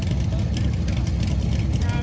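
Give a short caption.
Turbocharged 4.6-litre two-valve V8 of a New Edge Mustang GT drag car running with a loud, steady, low rumble.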